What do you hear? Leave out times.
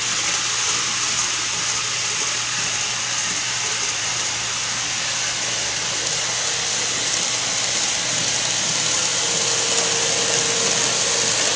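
N-scale model trains running on the layout's track: a steady hissing rolling noise of wheels on rail that swells and fades as trains pass.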